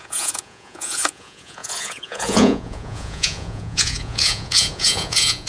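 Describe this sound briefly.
Metal door lever handle hardware being handled and fitted together.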